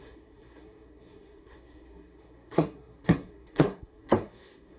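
Four sharp knocks about half a second apart, from a hammer tapping on a particleboard shelf unit to drive its panels together during assembly.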